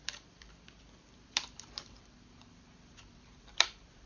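A few scattered small clicks and taps of acrylic diamond-painting keychain pieces and metal keyring clasps being handled and set down on a wooden table, the loudest click near the end.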